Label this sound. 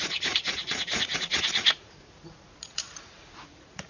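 scratching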